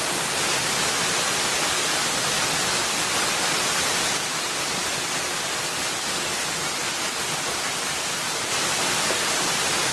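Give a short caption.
Steady rushing hiss of a waterfall falling onto rock and into a pool, with no lulls or pauses.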